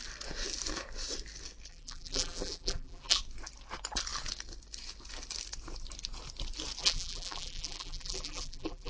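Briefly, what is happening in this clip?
Close-miked chewing and biting of roast chicken, a continuous stream of small wet clicks and crackles, with the meat being torn apart by gloved hands.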